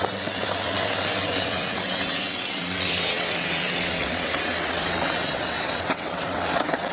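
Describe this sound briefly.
Skateboard rolling fast downhill on asphalt: a loud, steady rush of wheel and wind noise.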